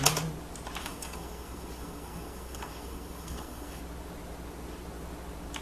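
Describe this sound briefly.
Computer keyboard typing: irregular, separate keystrokes as code is entered, over a steady low hum.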